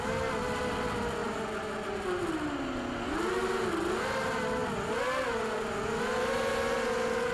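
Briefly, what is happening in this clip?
Quadcopter's four brushless motors (Cobra 2204 1960kv) spinning 5-inch props, a buzzing whine whose pitch follows the throttle.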